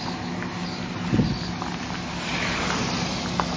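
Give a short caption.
Vehicles driving slowly in convoy on a dirt road: a steady low engine hum with road and wind noise and a few light knocks.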